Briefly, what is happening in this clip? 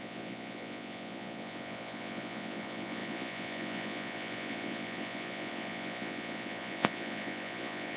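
Steady hiss with a faint constant whine from the running wire-laying 3D-printing machine.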